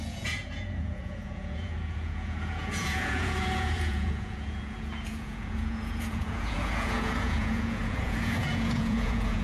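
A motor vehicle's engine running with a steady low hum, swelling louder twice, about three seconds in and again, loudest, near the end.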